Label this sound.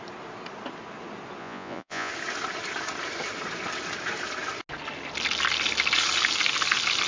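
frying food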